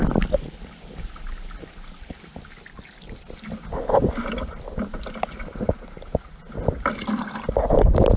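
Splashing water and handling noise as a crawdad is picked out of a mesh dip net and dropped into a bucket of water with other crawdads. It comes in uneven bursts, loudest for a second or two near the end.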